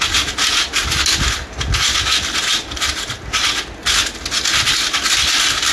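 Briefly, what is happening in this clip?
3D-printed plastic 3x3 speed cubes, PLA and PETG, turned rapidly during a solve: a dense run of small plastic clicks and clacks as the layers snap round.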